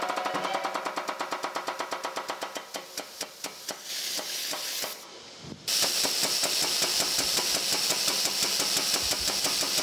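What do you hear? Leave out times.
Air-over-hydraulic pump on a shop press running, a rapid, even pulsing with air hiss as it drives the ram to push an old shaft out of a heated pulley hub.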